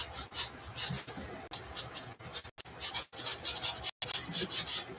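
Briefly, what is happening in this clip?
Paintbrush scrubbing acrylic paint onto a canvas in quick scratchy strokes.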